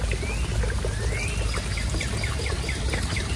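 Water pouring and trickling steadily into a backyard koi pond from a fountain spout. A bird sings over it with a couple of rising whistles, then a quick run of short chirps.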